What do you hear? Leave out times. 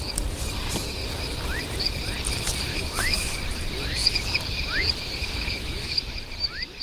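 Outdoor nature ambience of insects trilling steadily in two high bands.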